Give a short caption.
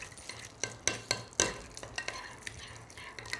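A metal spoon scraping and clinking against a glass dish while stirring yogurt into thick microwaved condensed milk, in irregular clicks and scrapes.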